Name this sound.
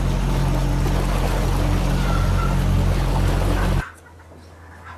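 birds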